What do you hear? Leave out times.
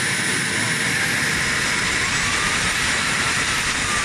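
Wren 100 model turbojet running: a steady, loud rush of jet noise with high whining tones that slowly rise and fall.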